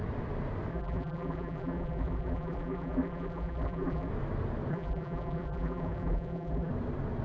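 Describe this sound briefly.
Steady car road noise heard from inside the cabin while cruising on a city street: a low, even rumble of tyres and engine with no sudden events.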